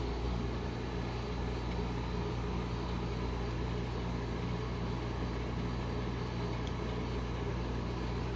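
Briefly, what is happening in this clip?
Steady low hum of a rolled-ice-cream machine's refrigeration unit running under its frozen steel plate.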